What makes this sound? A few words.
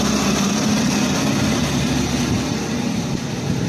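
vehicle engine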